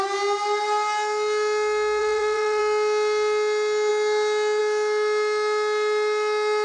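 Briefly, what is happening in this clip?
Electromechanical civil-defence siren sounding the first tone of the German fire-alarm signal.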